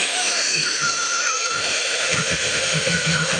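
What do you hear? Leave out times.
A few short clicks and knocks as a pipe is clamped in the saw's vise.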